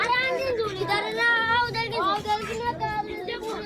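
Children's high voices calling out, with long, drawn-out notes.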